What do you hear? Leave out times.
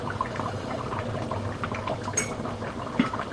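Mutton curry simmering in an open aluminium pressure-cooker pot on a gas stove: a soft steady bubbling with small pops.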